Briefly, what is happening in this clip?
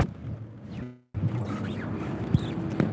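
A phone's microphone being handled and set down on asphalt.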